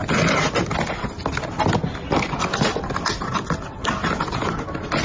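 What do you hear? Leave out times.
Handling noises: a cardboard box and a plastic ribbon rustling and scraping in short irregular clicks as hands tie the ribbon around the box.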